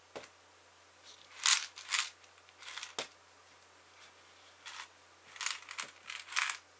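Clear plastic jar of small wasabi rice crackers being handled and turned: fingers gripping and rubbing the plastic while the crackers shift and rattle inside, in short uneven bursts with a few sharp clicks. The loudest rattle comes near the end as the jar is tipped onto its side.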